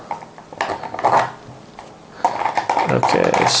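A few light clicks and some scraping from handling a cat scratching post's sisal-wrapped section on its threaded bolt as it is turned and lifted off. A man's voice comes in near the end.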